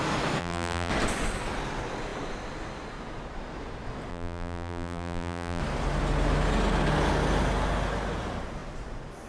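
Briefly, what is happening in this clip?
Road traffic passing close by on a city street.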